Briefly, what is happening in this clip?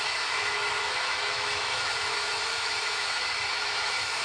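Concorde's Olympus 593 turbojet engines running at taxi idle as the aircraft rolls past close by.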